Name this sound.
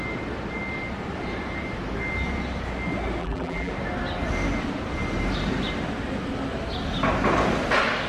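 reversing beeper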